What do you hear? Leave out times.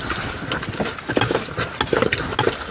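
Eating noises close to the microphone.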